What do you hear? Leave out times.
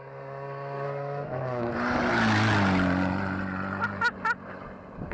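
1960 Singer Gazelle's four-cylinder engine running steadily as the car drives past close by on a dirt track.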